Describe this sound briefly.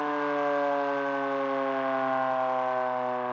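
Old rusty electric motor-driven rotor siren sounding a steady, loud wail.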